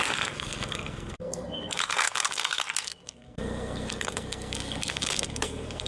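A car tyre rolling over and crushing things. First paper crumples and crackles, with a quick run of sharp cracks about two seconds in. After a short pause, a low rumble from the rolling tyre carries crunching and cracking as wafer ice-cream cones and plastic toy eggs are flattened.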